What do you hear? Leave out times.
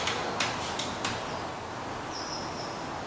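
Light, irregular clicks and taps of handling a CPVC pipe fitting and the solvent-cement applicator while gluing the joint, over a steady low hiss.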